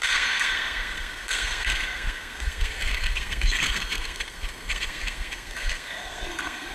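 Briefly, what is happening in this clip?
Badminton rally.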